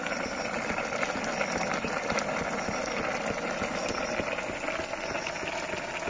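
Pot of Maggi instant noodles boiling on a portable gas stove: a steady bubbling hiss with tiny pops.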